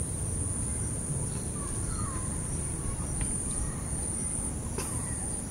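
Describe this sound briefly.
Steady high-pitched chorus of insects, with a low rumble underneath.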